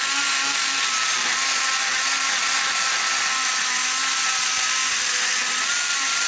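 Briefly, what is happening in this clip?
High-speed die grinder spinning a thin burr against the aluminum exhaust valve guide boss of a cylinder head, shaping the guide into a bullet nose.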